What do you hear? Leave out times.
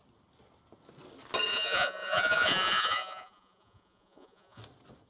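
A glass microwave turntable dish drops out of its box and shatters on the concrete porch.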